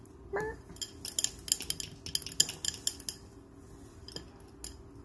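Light clicks and taps of a ceramic bowl of chicken wings being handled and tilted, bunched together about a second and a half to three seconds in. A short rising hum of voice sounds about half a second in.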